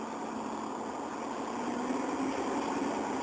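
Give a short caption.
A vehicle engine running, its pitch climbing slowly and dropping back several times.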